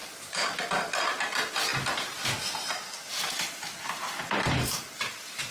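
Hinged wooden window and its latch being handled: a run of clicks, knocks and wooden rattles, with a heavier thump near the end.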